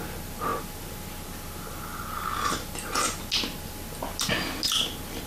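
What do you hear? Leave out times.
A person faintly sipping and slurping hot tea from a mug, with soft breaths between.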